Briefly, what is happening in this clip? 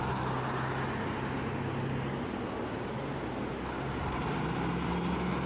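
Fire trucks driving past, their diesel engines climbing in pitch in steps through the gears as they pull away, over tyre and road noise.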